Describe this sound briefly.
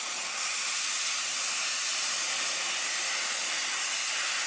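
Steady, loud jet turbine hiss with a faint whine under it, holding an even pitch.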